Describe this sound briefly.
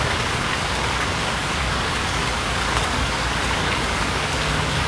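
Steady rain falling: an even hiss with scattered sharp ticks of individual drops.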